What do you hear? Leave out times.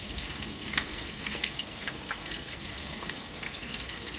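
Steady heavy rain falling on the yard and surfaces, an even hiss full of fine drop ticks.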